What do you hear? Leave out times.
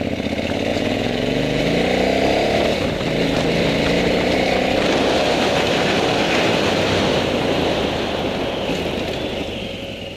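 Motorcycle engine under way on a gravel climb.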